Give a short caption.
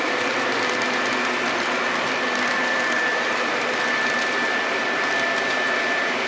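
Model trains running on the layout: a steady rolling noise of wheels on the track and locomotive motors, with a few faint steady whining tones over it.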